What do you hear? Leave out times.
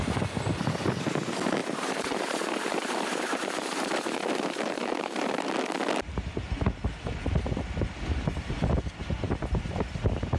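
A train running along the line, heard from inside a carriage by the window: a loud rush of noise with a dense rattle and clatter of the carriage and its wheels on the rails.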